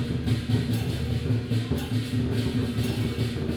Chenghuangtempel van Taiwansheng, Taipei - Traditional Festivals
Nanguan, Traditional Festivals, Through a variety of traditional performing teams, Binaural recordings, Zoom H6+ Soundman OKM II